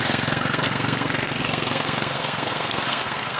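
Motor vehicle engine idling close by with a rapid low pulse, fading away over the last couple of seconds.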